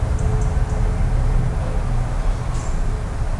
Frohnhausen, Essen, Deutschland - backyard ambience
Essen, backyard evening ambience
(Sony PCM D50, DPA4060)
Essen, Germany, 12 October 2014